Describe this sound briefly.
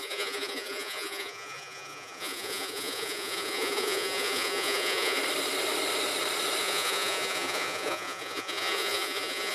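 Proxxon PD 250/e mini lathe running while its tool takes light facing cuts across a steel disc: a steady mechanical whir with cutting scrape that dips briefly several times.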